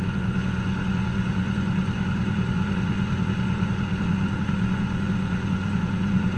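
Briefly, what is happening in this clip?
Cessna 172's piston engine and propeller idling steadily, heard from inside the cockpit, with an even low drone and no change in speed.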